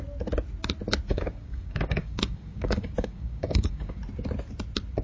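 Typing on a computer keyboard: quick, irregular key clicks, several a second.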